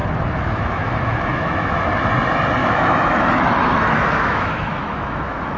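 A vehicle passing, its noise swelling to a peak about three and a half seconds in and then fading, over a steady low rumble.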